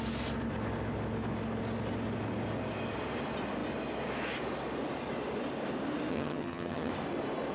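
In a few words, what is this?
freight train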